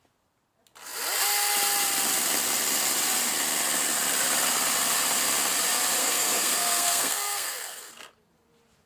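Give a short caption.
Bosch AKE 30 Li 36 V cordless chainsaw: five short trigger blips in a row, each spinning the chain up and letting it coast down.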